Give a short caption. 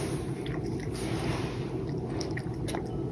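A cat eating from a ceramic bowl: faint, irregular chewing and small clicks over a steady low hum.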